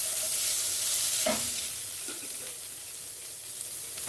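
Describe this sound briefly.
Fenugreek leaves and onion sizzling in a nonstick pot as they are stirred with a ladle.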